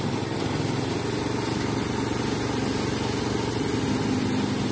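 Small paddy thresher, run by an electric motor rather than a diesel or petrol engine, threshing steadily as paddy straw is hand-fed into its feed tray.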